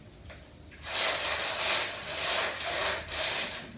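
Rummaging in a cardboard box close to the microphone: scraping and rustling in about five strokes over roughly three seconds, starting about a second in and stopping shortly before the end.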